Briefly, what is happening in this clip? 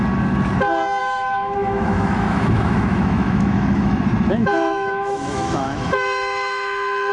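Freight locomotive's multi-note air horn sounding four blasts, long and short, as the train approaches a street grade crossing: the crossing warning. A low rumble of the moving train runs under the horn.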